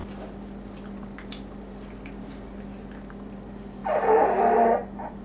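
A man lets out one long, low sound from the throat, about a second long, about four seconds in: the sign of an upset stomach after gulping eggnog.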